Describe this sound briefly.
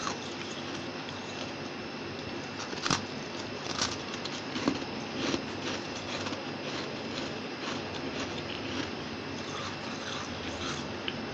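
Close-miked biting and chewing of a disk of fluffy freezer frost: irregular crisp crunches and crackles as bites break off and are chewed, over a faint steady high-pitched hum.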